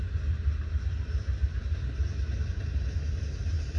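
Freight train of loaded centerbeam flatcars rolling past, a steady low rumble.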